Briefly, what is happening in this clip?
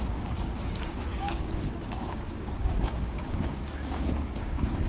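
Outdoor ambience: a steady low rumble with faint distant voices and a few faint short chirps.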